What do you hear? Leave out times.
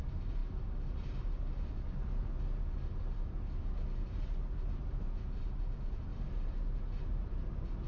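A 2002 MCI D4500 coach conversion under way on the road: its diesel engine drones steadily together with road and tyre noise, with a few faint rattles and clicks.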